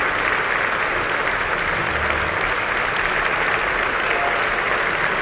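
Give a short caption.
Theatre audience applauding steadily at the curtain call.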